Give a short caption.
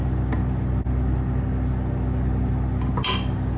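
Several sharp clinks against a stainless steel mixing bowl while flour is added.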